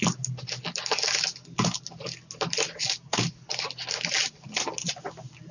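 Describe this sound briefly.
Cardboard packaging of a Panini Playbook football card box and its foil-wrapped packs being handled: irregular crackling and crinkling as the box is opened and the packs are taken out.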